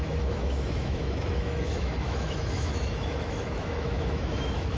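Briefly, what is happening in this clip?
Freight train of autorack cars rolling past close by: a loud, steady rumble of steel wheels on rail.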